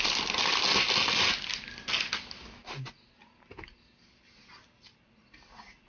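Thin clear plastic bag crinkling as it is pulled off a small amplifier, dense for about two seconds and thinning out by about two and a half seconds in, followed by a few faint handling knocks.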